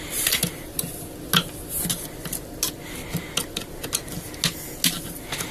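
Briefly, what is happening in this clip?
Irregular sharp clicks and light scraping of plastic as the plastic body of a VT 1201 electric iron is pried away from its soleplate by hand.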